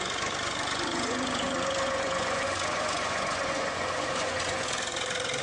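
Swaraj farm tractor's diesel engine running steadily as it drives along pulling a trailer.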